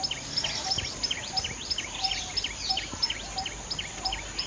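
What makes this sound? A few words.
bird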